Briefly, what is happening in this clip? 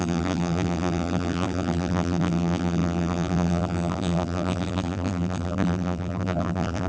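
Hydraulic pump of a radio-controlled CAT 336E model excavator running with a steady hum, with small clicks and rattles of the machine working in dirt.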